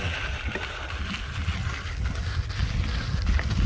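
Wind rumbling on the microphone of a moving bicycle, with its tyres rolling over grass-paver blocks and a few light ticks and rattles.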